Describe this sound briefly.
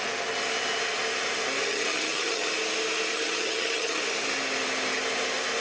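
Hamilton Beach Classic Stand & Hand Mixer (model 64650) running, its motor and beaters turning in an empty stainless steel bowl.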